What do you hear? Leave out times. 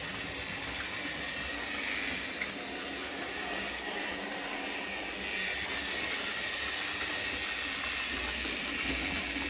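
Model steam locomotive running on a model railway layout: steady whir of its small electric motor and the rattle of its wheels on the track.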